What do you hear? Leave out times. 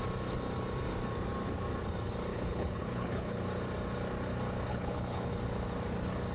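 ATV engine running steadily at an even cruising speed, over a constant rush of tyre and wind noise.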